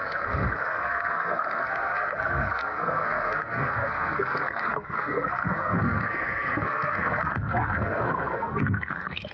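Underwater sound from a camera held below the sea surface: a steady rush of water with gurgles, low swishes as the camera moves and scattered small clicks.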